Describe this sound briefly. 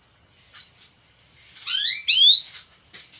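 Domestic canary giving short, fast-rising chirp calls in three bursts.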